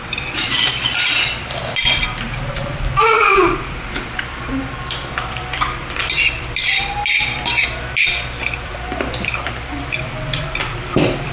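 Spoons and forks clinking against plates as children eat, a string of sharp clinks that comes thickest in the second half. A short high-pitched voice sounds once about three seconds in.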